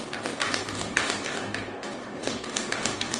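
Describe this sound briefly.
Tarot cards being shuffled by hand: a rapid run of soft clicks and flicks.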